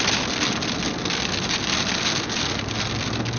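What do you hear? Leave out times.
Dense, steady rain and wind noise on a moving car, heard from inside the cabin. Underneath runs a low hum from the car that steps up in pitch a few times.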